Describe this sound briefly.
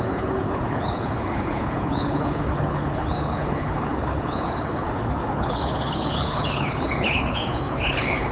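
Great spotted woodpecker nestling calling.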